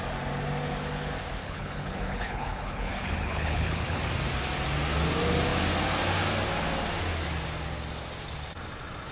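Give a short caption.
A motor vehicle passing.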